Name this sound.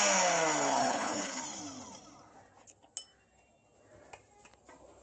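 spice grinder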